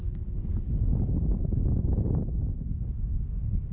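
Wind buffeting the microphone of a camera riding an open chairlift: a loud, steady low rumble with no distinct events.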